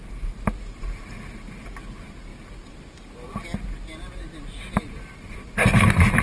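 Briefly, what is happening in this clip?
A few faint clicks and distant voices.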